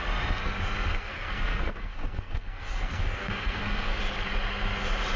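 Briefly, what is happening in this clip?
Sport motorcycle engine running under way.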